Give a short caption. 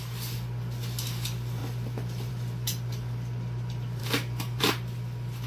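Black plastic parcel wrapping being torn and pulled open by hand.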